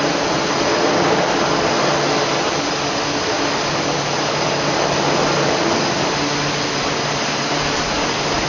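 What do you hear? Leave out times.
Twin turboprop engines of an E-2 Hawkeye running steadily on the catapult, a drone of even propeller tones.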